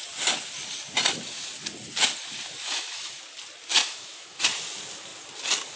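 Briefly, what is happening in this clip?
Hoe chopping and scraping through weeds and dry soil.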